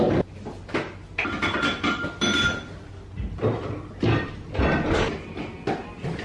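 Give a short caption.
Crockery and cutlery being handled on a kitchen counter, clinking and knocking: a string of short knocks and clinks, some ringing briefly.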